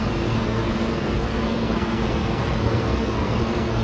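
New York City subway train running, a steady rumble with a faint even hum.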